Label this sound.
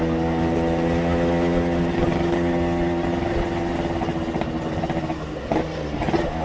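motorcycle engine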